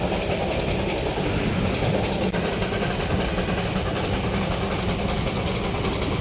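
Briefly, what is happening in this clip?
Darjeeling Himalayan Railway steam toy train running, with a steady rumble and the clatter of its wheels on the rails.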